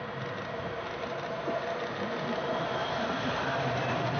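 Electric tram approaching and passing close by on its track, its running noise growing steadily louder, with a steady whine over a low hum that strengthens as it arrives.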